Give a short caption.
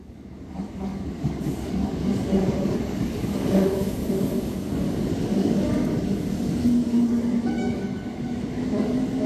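Class 321 electric multiple unit running through the station.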